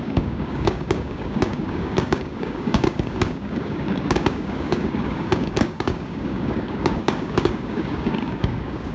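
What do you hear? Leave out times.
Fireworks display.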